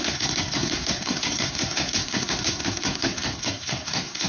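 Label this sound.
typewriter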